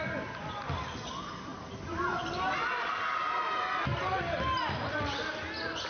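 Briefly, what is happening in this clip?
Live basketball game sound in a large indoor gym: a ball bouncing on the hardwood court, with players and spectators calling out.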